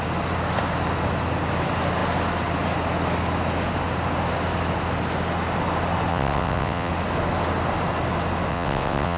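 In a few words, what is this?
paving machine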